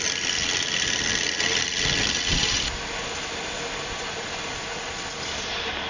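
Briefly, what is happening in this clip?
Wood lathe running with a steady motor hum while a hand chisel cuts into the spinning wooden handle, a hissing scrape as shavings come off.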